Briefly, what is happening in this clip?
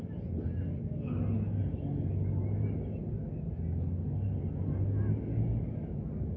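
Small truck engines running at low speed as decorated mini trucks roll past, a steady low hum, with indistinct voices in the background.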